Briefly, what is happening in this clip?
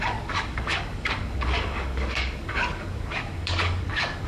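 Blended baby food being pressed and scraped through a plastic mesh sieve.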